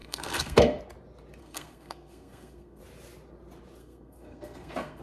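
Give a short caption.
Kitchen items being handled on a counter.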